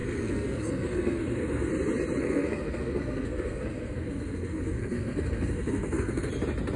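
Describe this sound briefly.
Double-stack intermodal freight cars rolling past: a steady low rumble with the wheels clacking on the rails.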